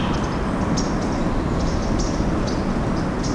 Soundscapes > Nature
morning birds-sweet springs-11.29.25
Birds of a wide variety of species greet the day in a grove of Eucalyptus globulus trees along the bay in Los Osos, California.
birds, birdsong, field-recording